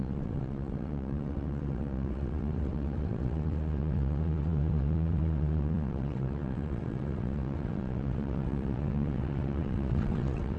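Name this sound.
ambulance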